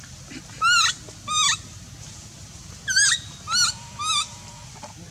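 Baby macaque crying: six or seven short, high-pitched calls, each rising then falling, in three bouts, over a steady low background hum.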